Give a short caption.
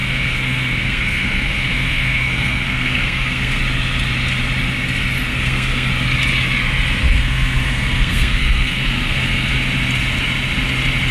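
John Deere 8295R tractor's six-cylinder diesel engine running steadily under load as it pulls a peanut inverter through dry, hard ground.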